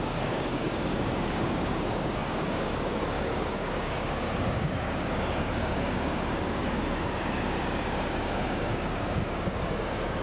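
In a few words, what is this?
ocean surf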